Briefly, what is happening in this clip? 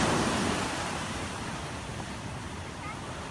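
Ocean surf breaking and washing up the beach in a continuous roar of white water.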